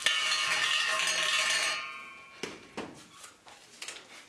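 Lots being stirred inside a silver metal trophy cup: a sharp clink, then about two seconds of rattling and clinking with the metal bowl ringing, fading into a few scattered light clicks.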